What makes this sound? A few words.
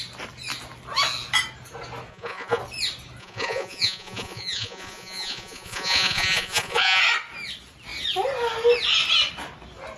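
birds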